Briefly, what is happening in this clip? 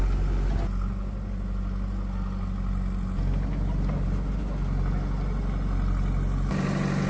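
Heavy diesel machinery engine running steadily.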